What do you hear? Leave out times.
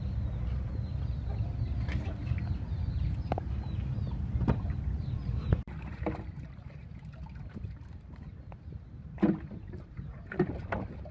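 Water splashing, sloshing and dripping as live fish are scooped out of a holding tank with a plastic pot, in a series of sharp, separate splashes.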